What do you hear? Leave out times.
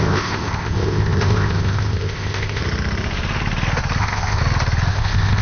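Motorcycle engines running on a trail ride.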